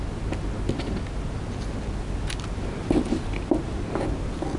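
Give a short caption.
Craft knife blade cutting and scraping screen tone sheet on drawing paper: faint scattered ticks and scratches.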